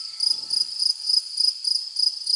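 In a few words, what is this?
cricket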